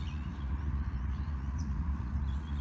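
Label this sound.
birds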